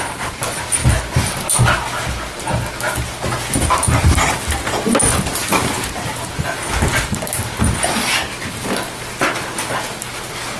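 Two dogs, a large brown one and a small white one, play-fighting over a toy: dog sounds with scuffling and scattered knocks, the loudest a sharp knock about five seconds in.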